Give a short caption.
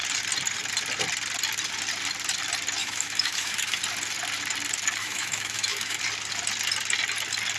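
The ground-driven mechanism of a 1920s McCormick Deering corn binder clattering as it cuts standing corn, over the steady hum of an engine running.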